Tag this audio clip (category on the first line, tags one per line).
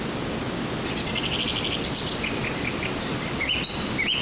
Soundscapes > Nature
natural-soundscape
field-recording
raspberry-pi
soundscape
Dendrophone
alice-holt-forest
data-to-sound
phenological-recording
sound-installation
nature